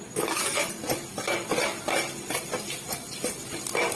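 A metal spoon clinking and scraping against a stainless steel pan while stirring urad dal in oil: irregular sharp clicks, a few louder knocks among them.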